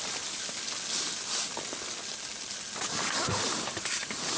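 Ice-fishing rods being handled and set down on the ice at the hole: a few sharp knocks and clatters, the heaviest a dull thud about three and a half seconds in, over a steady hiss.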